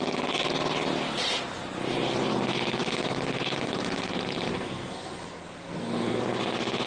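Scania S650's V8 diesel through open twin exhaust pipes, pulling hard under load with the heavy aerial work platform on board, a loud, brutal rapping note. It dips twice, about one and a half and five and a half seconds in, then comes back up.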